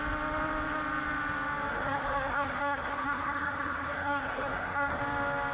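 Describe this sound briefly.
Multirotor drone's electric motors and propellers whining steadily.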